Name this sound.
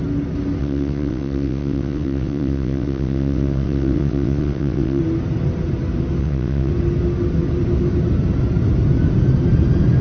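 jet engine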